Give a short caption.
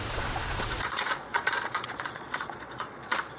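Computer keyboard keys being pressed to move through a BIOS setup menu: faint, irregular clicks, some single and some in quick runs.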